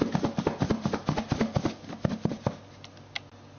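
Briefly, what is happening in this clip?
Chicken breast pieces being shaken in a lidded plastic container of dry batter mix.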